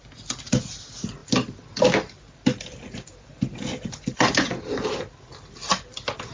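Paper crafting at a desk: cardstock pieces being picked up, tapped down and pressed onto one another, a series of sharp clicks and short papery scrapes, the loudest a little under four and a half seconds in.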